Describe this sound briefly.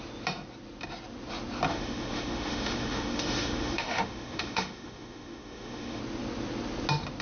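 Slotted spatula scraping under and tapping against a nonstick frying pan as a crepe is loosened and folded, with several sharp clicks of the spatula on the pan. A steady low hum runs underneath.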